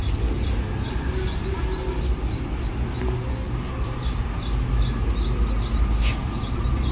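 A bird chirping over and over, short high chirps about two and a half a second, with a pause about midway, over a low steady rumble.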